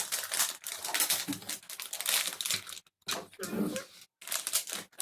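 Wrapper of a chocolate-coated wafer bar being crinkled and torn open by hand, in a rapid, irregular crackle with two short pauses.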